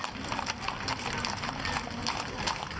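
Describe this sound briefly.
Hooves of several horses clip-clopping, many sharp hoofbeats falling irregularly and overlapping.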